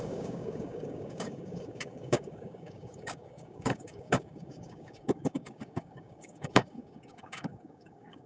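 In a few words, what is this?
hand tools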